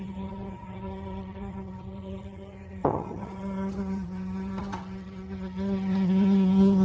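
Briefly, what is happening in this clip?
A housefly buzzing.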